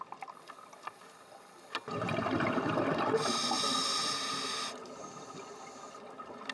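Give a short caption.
Scuba regulator breathing heard underwater.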